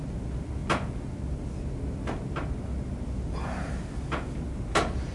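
A series of about six sharp cracks and knocks during a chiropractic back adjustment, irregularly spaced, with the loudest near the end.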